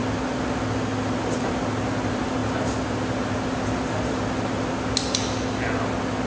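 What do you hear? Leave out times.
Steady mechanical hum of a fan or air-handling unit.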